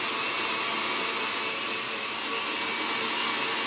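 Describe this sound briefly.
Countertop blender running steadily at full speed while blending a smoothie: a loud, even motor whir with a faint whine on top.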